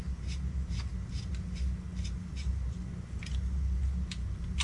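Hex driver turning small screws into a carbon-fibre drone frame: light, irregular clicks and ticks of metal on metal and plate handling, several a second, over a steady low hum.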